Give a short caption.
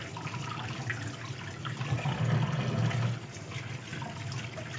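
Kitchen tap running into a steel bowl in a stainless steel sink as raw fish pieces are rinsed and rubbed by hand, the water splashing in repeated surges.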